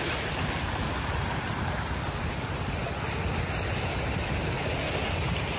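Small waves washing in over a shallow sandy beach, with wind rumbling steadily on the microphone.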